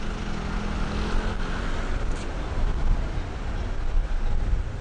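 Road traffic noise: a steady wash of vehicle sound with a strong low rumble, and a low engine hum that fades out about two seconds in.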